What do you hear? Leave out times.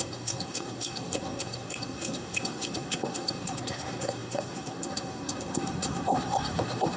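Hairdressing scissors snipping hair.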